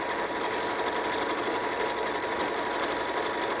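Janome 3160 computerized sewing machine running steadily at speed as it stitches an automatic darning stitch, with a steady motor whine over the rapid needle clatter.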